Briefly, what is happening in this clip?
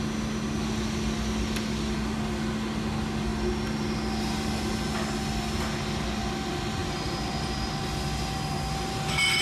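Steady mechanical running noise of an automatic screw machine cell.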